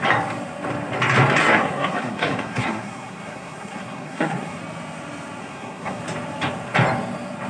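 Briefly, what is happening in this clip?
Sumitomo hydraulic excavator's diesel engine running steadily while the bucket digs and scrapes into soil, with irregular metallic clanks and scraping bursts.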